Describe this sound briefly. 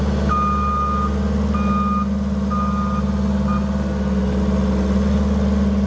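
Case SR175 skid steer's 2.2-litre four-cylinder turbo diesel running steadily as the machine drives about.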